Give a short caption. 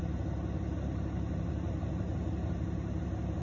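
Cummins ISL inline-six turbodiesel of a 2005 New Flyer D35LF transit bus idling steadily, heard from inside the bus, its engine note holding the same pitch throughout.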